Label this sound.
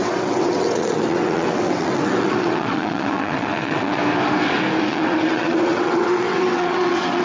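race trucks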